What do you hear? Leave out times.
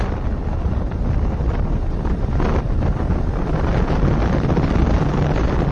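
Wind buffeting the microphone of a moving motorcycle: a loud, steady rumble, with the bike's road and engine noise underneath.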